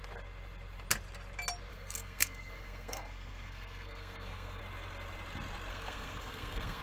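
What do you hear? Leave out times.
Tow truck engine idling with a steady low hum, under scattered sharp metallic clinks and clanks of tow gear being handled.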